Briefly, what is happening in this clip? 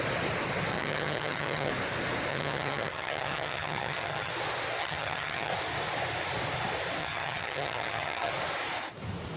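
Steady rush of river water tumbling over rocks in small rapids, an even hiss with no pauses.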